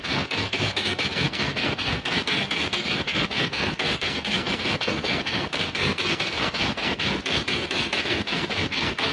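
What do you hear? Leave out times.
Loaded coal hopper wagons rolling past close by, their wheels clattering over the rails in a rapid, steady stream of knocks. The track is very weak.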